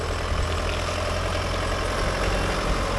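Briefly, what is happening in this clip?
Diesel ute towing an off-road caravan driving slowly over a loose-rock track: a steady low engine hum with tyres crunching on the stones.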